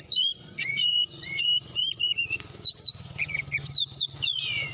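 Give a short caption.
An Oriental magpie-robin sings in bursts of rapid, varied whistles and chattering notes separated by short pauses.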